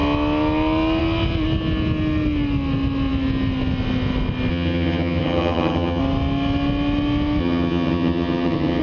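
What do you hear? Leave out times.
Yamaha R6 sport bike's inline-four engine at high revs, with steady wind rush on the onboard microphone. The engine pitch climbs and falls with the throttle.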